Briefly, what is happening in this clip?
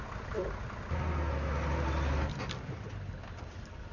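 Heavy diesel engines of a dump truck and a Komatsu D68E crawler dozer running, with scattered sharp knocks and clanks.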